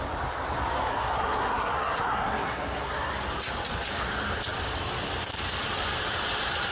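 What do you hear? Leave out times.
Steady low rumble of motor vehicle noise.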